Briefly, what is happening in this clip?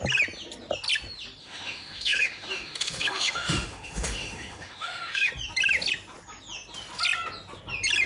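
Cockatiel chirping.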